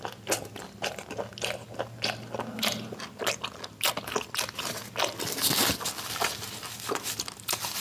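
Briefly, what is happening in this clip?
Close-miked eating: a person chewing and biting mutton and biryani, tearing meat off a mutton bone, with many short mouth clicks and smacks.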